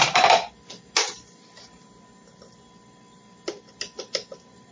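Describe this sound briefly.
Clicks and taps of a measuring spoon and a plastic bouillon jar being handled on a kitchen counter while powdered chicken bouillon is measured out.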